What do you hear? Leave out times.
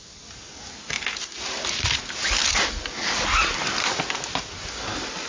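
Rustling and crunching of someone moving among broken wooden boards and debris.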